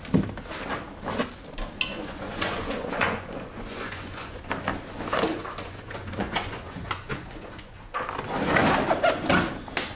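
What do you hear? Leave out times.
Carpet being wrenched and dragged out of a car's floor pan: repeated scraping, rustling and knocks of the stiff backed carpet against metal and trim.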